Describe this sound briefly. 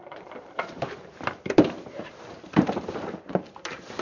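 Someone rummaging through a cardboard box of odds and ends: rustling with sharp knocks and clatter as items are pulled out and dropped on a wooden floor.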